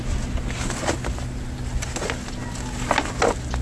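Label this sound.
clicks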